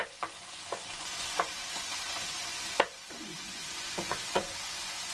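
Diced meat sizzling steadily as it browns in a hot non-stick frying pan, with irregular knocks and scrapes of a wooden spatula against the pan as the pieces are turned; two knocks, about half a second and about two and a half seconds in, are the loudest.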